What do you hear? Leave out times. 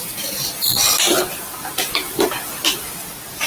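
A series of sharp clicks and knocks.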